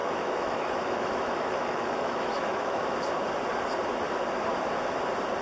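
Steady flight deck noise of an Airbus A300-600R in descent: a constant rush of airflow and engine noise with the engines at low power.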